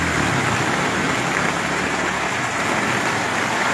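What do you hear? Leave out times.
Muddy floodwater rushing through a street in heavy rain: a steady, even rush of water.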